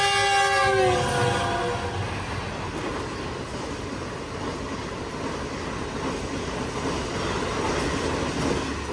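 Diesel locomotive air horn sounding a chord of several tones that drops in pitch and stops about half a second in as the locomotive passes. It is followed by the steady running noise of a passenger express's coaches passing at speed, slowly fading.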